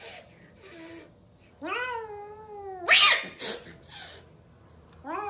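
Kitten yowling and hissing: a few short hisses, then a drawn-out yowl about two seconds in that rises and falls, cut off by a loud, sharp hiss. A couple more short hisses follow, and a second yowl begins near the end.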